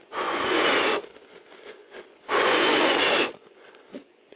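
A person blowing hard onto smouldering bark and dry grass to coax a campfire into flame: two long breaths, each about a second, about two seconds apart, with faint ticks between them.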